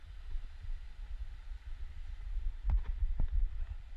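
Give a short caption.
Wind buffeting the microphone as a low, uneven rumble over a steady rushing hiss, with several sharp knocks at irregular intervals.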